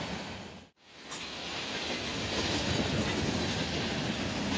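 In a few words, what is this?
freight train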